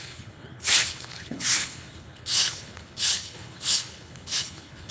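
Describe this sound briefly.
A long-handled broom sweeping a rough stone-aggregate pavement.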